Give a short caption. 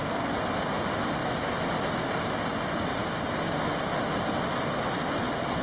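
The Falls of Falloch, a waterfall dropping over a rock ledge into a pool, rushing with an even, unbroken roar of falling water.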